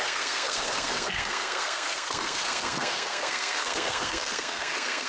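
Creek water rushing through a freshly opened breach in a beaver dam, a steady rushing noise with a few short knocks or splashes in it.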